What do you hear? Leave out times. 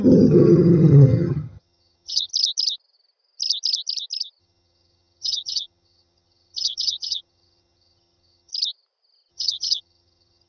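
African pipit calling.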